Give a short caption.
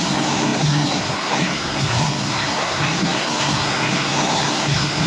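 Wallgate automatic hand wash dryer on its hand-drying stage: a steady, loud rush of blown air from the outlet over the hand held beneath it.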